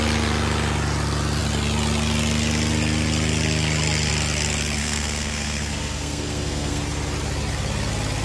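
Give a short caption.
Diesel tractor engines running hard under a heavy pulling load, a steady deep drone.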